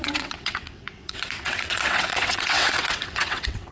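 Kraft-paper mailer being torn open and handled: a run of sharp crackles and crinkles, thickening into a dense rustle about two to three seconds in.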